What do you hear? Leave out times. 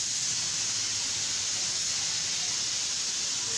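Compressed-air spray gun spraying a coat of colour onto a wooden door: a steady high hiss of air and atomised finish.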